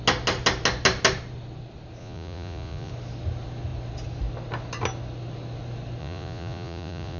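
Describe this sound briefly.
Metal kitchen utensils at work.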